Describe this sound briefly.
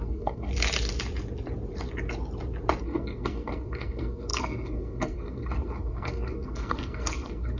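Tortilla chips from pulled pork nachos being bitten and chewed: irregular crisp crunches, with a few sharper cracks now and then.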